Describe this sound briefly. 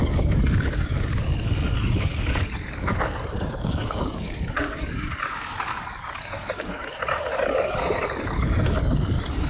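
Riding noise from a Giant Reign E+ e-mountain bike descending a rough enduro trail: wind rushing over the microphone, tyres rolling over dirt and roots, and the bike rattling, with a few sharp knocks.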